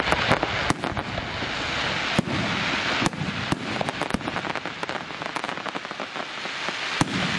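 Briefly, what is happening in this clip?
Aerial fireworks display: shells bursting with many sharp bangs in quick, irregular succession over a continuous crackling hiss.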